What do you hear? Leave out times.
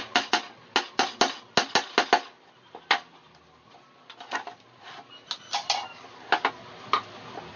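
Claw hammer tapping a small nail into a thin wooden strip on a plywood panel.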